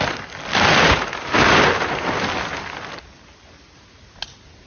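A large plastic vapor-barrier sheet rustling and crinkling as it is shaken out and spread flat. There are two loud swishing flaps about a second in, and the rustle dies away about three seconds in, followed by a single click.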